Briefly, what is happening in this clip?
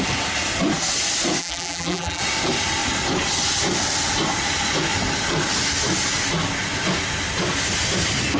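A steam locomotive working past with rhythmic exhaust beats and hissing steam.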